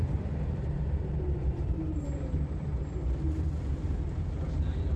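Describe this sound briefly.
Scania L94UB city bus heard from inside the cabin while driving: a steady low diesel engine drone.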